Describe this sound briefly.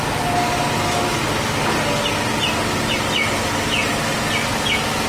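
Steady low machine hum.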